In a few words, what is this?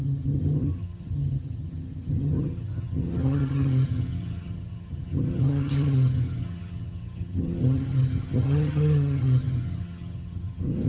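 car exhaust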